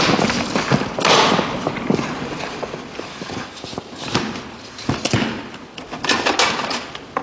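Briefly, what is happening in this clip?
Scattered knocks and clatter from a large wooden crate being wheeled on a two-wheeled hand truck.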